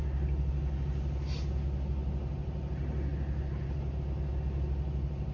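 Blue Bird school bus engine idling steadily, heard inside the cab, while the air compressor builds brake pressure back up toward the 120 psi governor cut-out. A short hiss comes about one and a half seconds in.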